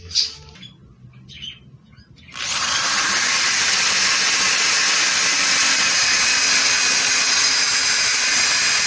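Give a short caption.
Corded electric drill boring into pallet wood.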